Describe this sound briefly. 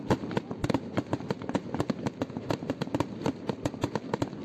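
Fireworks display.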